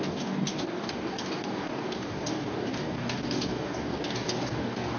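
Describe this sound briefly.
Light rain: irregular drops tapping and dripping on surfaces, over a steady low background rumble.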